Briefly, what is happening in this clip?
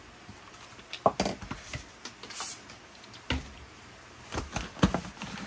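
Irregular clicks, taps and knocks of hard plastic as a Dyson cordless vacuum's body and clear dustbin are handled, set down on a mat and rubbed over with a microfibre cloth.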